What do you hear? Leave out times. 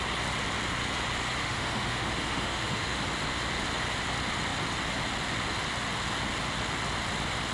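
A biplane's radial engine and propeller running steadily in cruise flight, mixed with the rush of air past the open cockpit.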